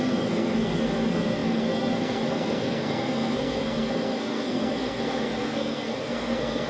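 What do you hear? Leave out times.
Steady hum of electric machinery running.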